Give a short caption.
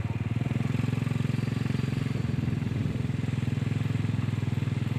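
Motorcycle engine running under way, a steady low pulsing drone mixed with road and air noise.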